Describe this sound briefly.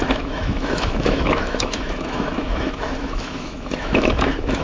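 Mountain bike rolling fast along a dirt race trail: steady tyre noise with frequent clicks and rattles as the bike runs over bumps.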